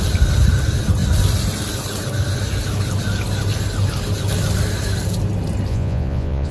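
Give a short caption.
Water running from an outdoor tap and splashing over a raw whole chicken as it is washed by hand, over a low steady hum.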